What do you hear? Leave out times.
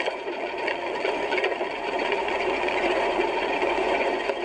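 Hay rake at work: its reel of tine bars turning and sweeping hay, giving a loud, steady, dense mechanical rattle and clatter.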